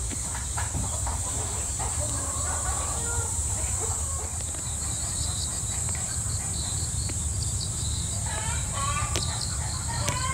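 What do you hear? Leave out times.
Outdoor ambience.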